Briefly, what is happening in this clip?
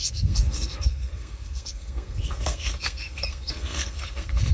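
Wind rumbling on the microphone, with scattered short bird chirps and a few brief rustles of handling.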